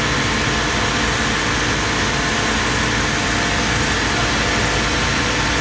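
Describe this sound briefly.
Liebherr 500-ton crane's diesel engine running steadily under load as it holds and lowers a large steel vessel, a constant drone with a low rumble and several steady tones.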